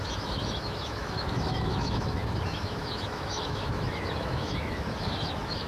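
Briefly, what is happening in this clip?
Outdoor ambience of many small birds chirping thin and high, with a low rumble underneath that swells a little a few times.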